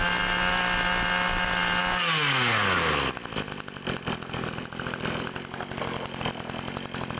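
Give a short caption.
Small two-stroke brush cutter engine starting up.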